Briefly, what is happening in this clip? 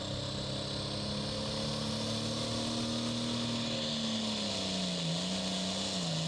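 Turbocharged International 1456 pulling tractor's diesel engine running at full power under load as it pulls the sled, its pitch dipping and recovering.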